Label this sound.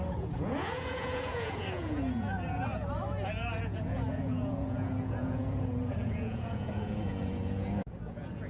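car engine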